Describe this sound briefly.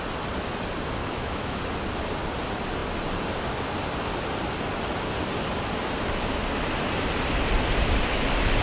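Summer wind blowing through forest trees, a steady rustling hiss.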